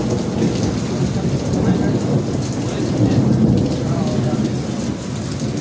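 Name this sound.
thunder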